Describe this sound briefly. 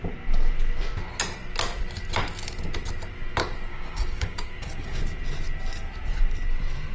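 Irregular light metallic clicks and clinks of steering-line fittings, washers and tools being handled on a steel workbench around a power steering rack.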